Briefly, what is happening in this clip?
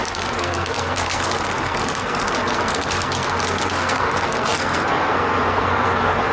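Steady city traffic and rail-yard noise with a low hum throughout. Over it come bursts of crinkling and clicking, typical of an anti-static plastic bag being cut with wire cutters and pulled open.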